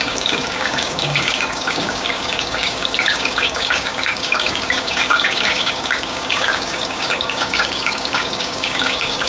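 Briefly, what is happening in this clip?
Raw meatballs sizzling in shallow hot cooking oil in a pan, a steady dense crackle of small pops.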